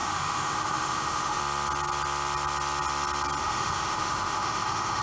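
Small airbrush compressor running with a steady electric hum, with the hiss of air through an airbrush spraying black acrylic paint.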